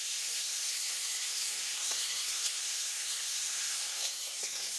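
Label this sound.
frying prawns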